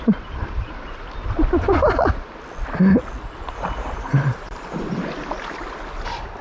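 A person makes a few short wordless exclamations over steady wind and river noise while playing a hooked fish.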